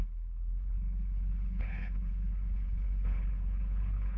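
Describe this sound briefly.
Yamaha Kodiak ATV engine running steadily while its front-mounted snow plow blade pushes and scrapes through snow, with scattered knocks and clatter from the blade.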